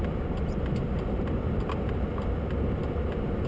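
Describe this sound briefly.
Steady in-cabin noise of a car driving slowly on snowy streets: low engine and road rumble with a few faint clicks.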